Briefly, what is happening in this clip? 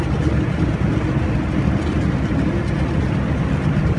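Boeing 787-9's GEnx engines at low taxi thrust heard from inside the cabin.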